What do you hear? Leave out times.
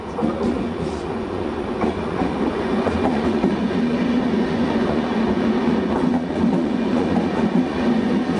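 Trenitalia double-deck regional train rolling into the platform with a heavy rumble and wheel clicks over the rail joints.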